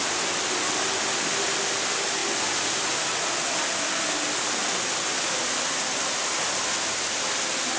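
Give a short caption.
Small man-made rock waterfall splashing in a steady rush of falling water.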